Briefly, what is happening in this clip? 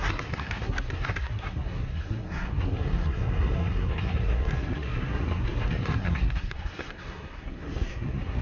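Wind buffeting the camera microphone on a fast mountain-bike descent, a heavy rumble over the rattle and clatter of a YT Jeffsy mountain bike's tyres and frame on rough dirt trail.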